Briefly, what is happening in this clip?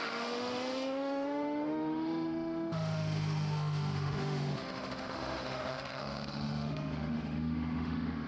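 Sport motorcycle engines ridden hard around a race track, revving up and falling back through the gears as the bikes pass and pull away. The pitch climbs and drops again and again, with abrupt jumps where the recording cuts between passes.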